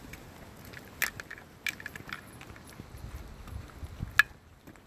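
Scattered light clicks and jingles from walking a dog on a lead, with the sharpest click about four seconds in.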